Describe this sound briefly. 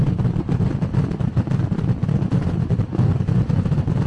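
Fireworks barrage.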